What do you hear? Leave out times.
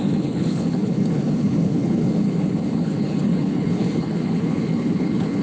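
Inside the cabin of a Boeing 767-300ER rolling down the runway: loud, steady jet engine noise with deep runway rumble, and a faint high whine above it.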